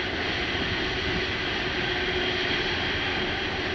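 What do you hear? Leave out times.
Long freight train hauled by electric locomotives, with one at the head and another pushing at the rear, rolling slowly over a curved viaduct on an electrified line. It makes a steady rumble of wagons with a constant hum from the locomotives.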